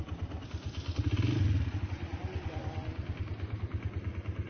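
Motorcycle engine running with a steady, rapid low putter, swelling louder briefly about a second in.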